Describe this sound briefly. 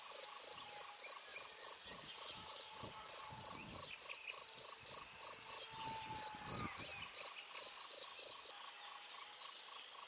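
Insects, crickets or bush-crickets, chirping in the grass.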